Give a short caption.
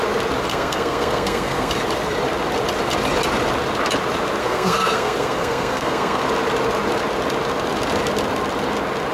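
Car driving along a road, heard from inside the cabin: steady road and tyre noise with engine hum, and scattered light clicks and knocks.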